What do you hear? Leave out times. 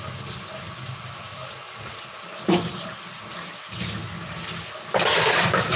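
Tap water running steadily into a sink while dishes and cutlery clatter in several short bursts.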